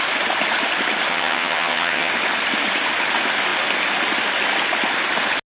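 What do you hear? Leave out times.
Small mountain creek rushing and splashing over rocks in a steady rush.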